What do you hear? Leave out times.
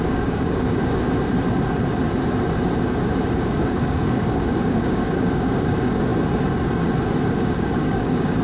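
Hankyu Bus No. 383, a non-step diesel city bus, running, heard on board.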